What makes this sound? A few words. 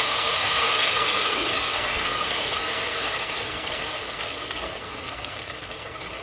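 sizzling oil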